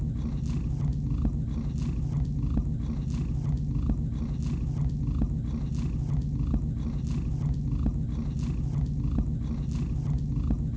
Sound effects > Animals
A cat purring. Looped.